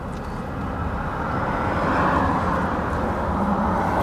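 Vehicle noise: a steady low hum with a rushing sound that swells about two seconds in and again near the end.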